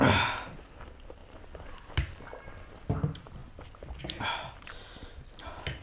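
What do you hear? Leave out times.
Two people eating chow mein noodles.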